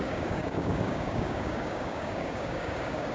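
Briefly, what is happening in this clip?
Large waterfall and its river rapids: a steady, unbroken rush of falling and churning water.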